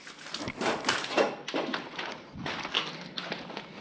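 Footsteps crunching and scuffing over debris and litter on a floor, in irregular crunches several times a second, loudest about a second in.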